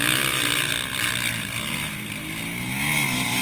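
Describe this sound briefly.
Motocross bike engines revving hard and easing off as the bikes ride the dirt track, their pitch rising and falling over and over.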